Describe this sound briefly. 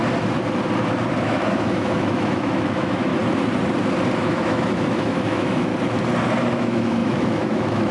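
Steady mechanical drone with a constant hum running throughout.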